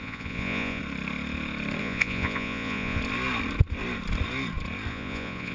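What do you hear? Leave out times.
Enduro motorcycle engine running under load on a rocky climb, its pitch rising and falling with the throttle.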